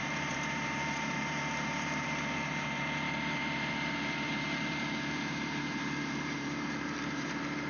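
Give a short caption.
Compact tractor engine running at a steady speed, with a steady high whine over it.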